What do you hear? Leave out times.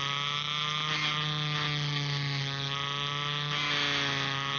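Electric sander running steadily, a motor hum whose pitch wavers slightly up and down under a bright hiss.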